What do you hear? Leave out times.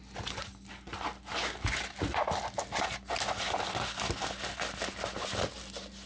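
Plastic sleeve and paper crinkling and rustling as a rolled diamond painting canvas is unwrapped and unrolled by hand.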